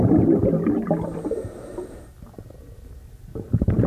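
Low, rumbling noise with no clear pitch, fading down about two seconds in and surging back just before the end with a few clicks.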